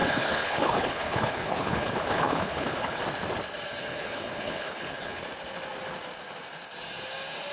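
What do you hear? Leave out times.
Sur Ron electric dirt bike's motor whining as it rides along.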